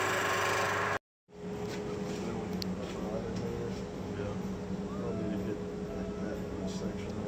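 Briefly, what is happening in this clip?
Wood lathe running while a turning tool cuts a spinning wooden spindle for a mallet.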